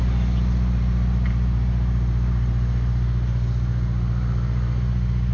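Ferrari SF90 XX Stradale's twin-turbo V8 idling steadily with a deep, even hum.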